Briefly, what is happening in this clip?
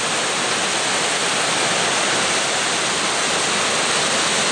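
Waterfall: white water pouring over rocks and churning in the pool below, a steady rushing.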